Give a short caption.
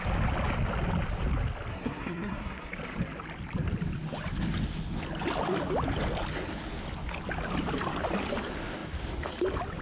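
Double-bladed paddle strokes from a Swell Watercraft Scupper 14 sit-on-top kayak: blades dipping, splashing and dripping in calm water in an irregular rhythm.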